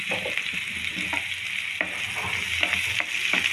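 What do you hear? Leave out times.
Finely chopped onion sizzling in hot oil in a frying pan, just tipped in: a steady hiss with scattered small crackles and pops.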